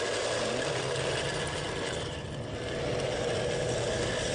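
RC drift car driving on asphalt: its motor whirring and its hard plastic tyres scrubbing as it slides along. It is loudest as it passes close, fades about halfway through, then picks up again before dropping off near the end.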